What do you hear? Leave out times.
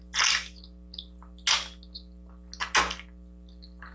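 Close-miked eating sounds of saucy pasta: about five short, wet slurps as strands of noodles are sucked into the mouth, with small smacking and chewing clicks between them.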